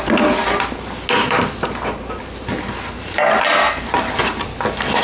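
Knocks and clinks of tools and plastic fittings being handled and set down on a tabletop, with a short ringing clink about three and a half seconds in. A cordless drill is picked up, but its motor does not run.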